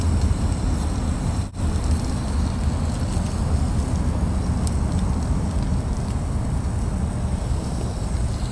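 Small tin-can rocket stove burning fat wood: a steady low rumble of fire with a few faint crackles. The sound cuts out briefly just under two seconds in.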